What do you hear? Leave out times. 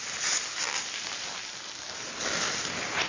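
Clear protective plastic film being peeled off a laser cutter's lid, crinkling and rustling in uneven surges.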